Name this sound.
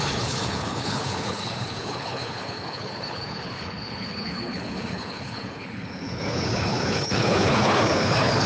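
jet engine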